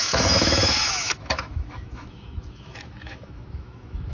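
Cordless electric screwdriver backing out the screw that holds an electric fan's push-button switch, its motor whining for about a second and a half before stopping suddenly. A few faint clicks follow as the switch assembly is lifted out.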